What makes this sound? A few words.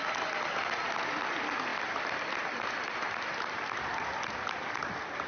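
audience applause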